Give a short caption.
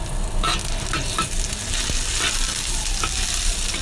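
Sliced garlic, shallots and bird's-eye chillies sizzling in hot oil in a wok as a spatula stir-fries them.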